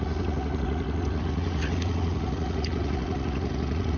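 Small outboard motor idling steadily with an even low hum, with a couple of light clicks about two and three seconds in.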